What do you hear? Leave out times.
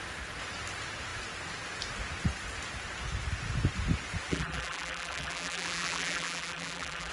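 Steady rain falling into a shallow puddle on pavement: a dense, even hiss of drops splashing on water.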